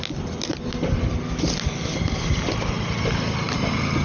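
A few sharp clicks and taps in the first two seconds, typical of a plastic food container being handled while food is tipped out for puppies, over a steady low rumble of wind and distant traffic.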